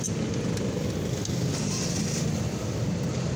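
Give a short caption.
Steady low hum of running vehicle engines.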